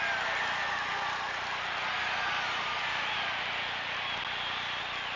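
Large baseball stadium crowd cheering, a dense, steady roar of many voices.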